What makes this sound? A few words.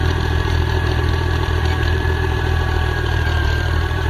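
tractor engine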